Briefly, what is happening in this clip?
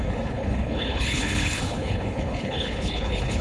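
Huina 1594 RC excavator's electric motors and gears whirring in short start-stop bursts as the boom, arm and bucket are worked up and down, about a dozen times.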